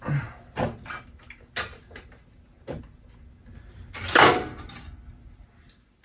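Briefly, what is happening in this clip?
Hand tools clicking and knocking against metal as fasteners are tightened down on a Honda S65 motorcycle.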